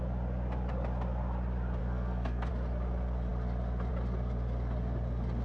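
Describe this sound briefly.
Miniature railway locomotive's engine running at a steady drone.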